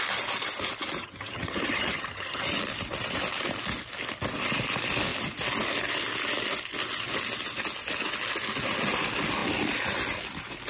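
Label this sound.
tissue paper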